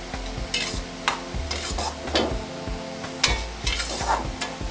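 A steel ladle stirring Maggi noodles in a little broth in a black wok, with irregular scrapes and clinks of the ladle against the pan.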